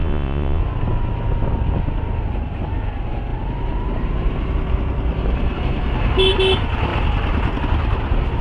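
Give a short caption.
Wind rumble and road noise from a moving scooter, easing off as it slows into a highway toll plaza.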